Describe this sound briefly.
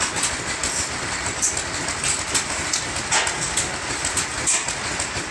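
Antique hit-and-miss gas engines running: a steady, rapid mechanical chuffing and clatter, with a few sharper clicks standing out now and then.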